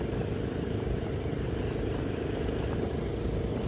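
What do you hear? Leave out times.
Honda NX Falcon's single-cylinder engine running as the motorcycle rides along at a steady pace, mixed with wind rushing on the microphone.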